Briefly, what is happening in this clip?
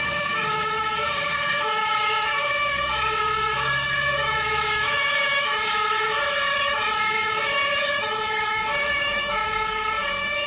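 Heavy diesel fire trucks drive past with engines running.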